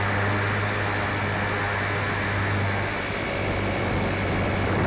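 Small radio-controlled model aircraft's motor and propeller running steadily close to the microphone, a loud constant drone with a low hum under a broad whirring hiss.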